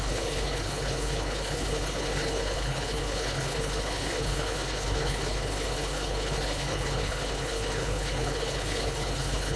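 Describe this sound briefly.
Ship's engine-room machinery running steadily: a loud, deafening deep drone with constant humming tones over it, unchanging throughout.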